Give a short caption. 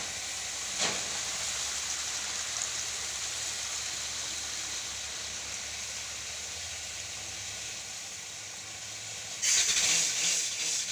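Borewell drilling rig blowing water and rock slurry up out of the bore at the well head: a steady rushing hiss over the rig's engine running.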